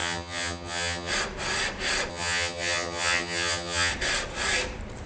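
Cast-iron sole of a Stanley No. 65 block plane being lapped back and forth on 220-grit wet/dry sandpaper, a rhythmic scratchy rasp of about three strokes a second that stops shortly before the end. It is a first pass to flatten the sole and show its high spots.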